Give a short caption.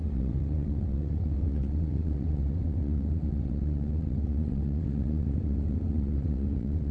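Steady low rumble of an airliner's jet engines and airflow, heard inside the passenger cabin.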